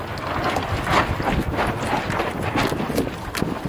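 Choppy water slapping and splashing against the hull of a Hobie sail kayak under way, in irregular knocks, with wind rushing over the microphone.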